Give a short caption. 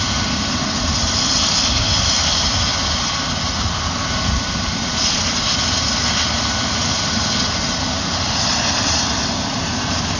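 Eurocopter EC135 air-ambulance helicopter's twin turbine engines running steadily on the ground, a continuous turbine hiss with a faint high whine and low rumble, as the helicopter runs up before takeoff.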